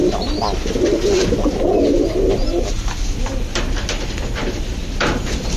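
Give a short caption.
Fancy pigeons cooing.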